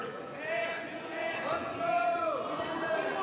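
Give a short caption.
Several people shouting at once from the sidelines, overlapping drawn-out calls that rise and fall in pitch, echoing in a large gym.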